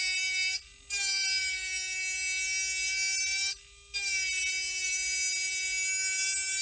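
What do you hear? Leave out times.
Pen-style micromotor rotary tool carving and smoothing a small wooden lure body.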